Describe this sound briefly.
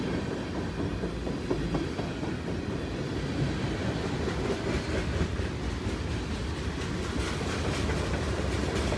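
BNSF manifest freight train's tank cars and boxcars rolling past close by, a steady rumble with wheels clacking over the rail joints.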